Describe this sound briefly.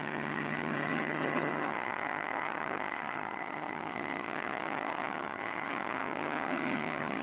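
Boeing 737-800's CFM56 turbofan engines at takeoff thrust during the takeoff roll.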